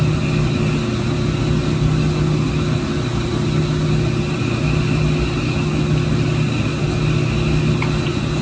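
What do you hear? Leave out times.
Steady low background hum with faint hiss, even in level throughout; no pencil taps or other distinct events stand out.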